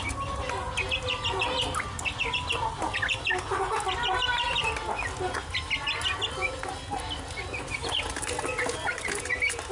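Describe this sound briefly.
A flock of young chicks peeping and clucking while they peck at their grower feed: many short, high peeps over one another, with some lower clucks and scattered light clicks.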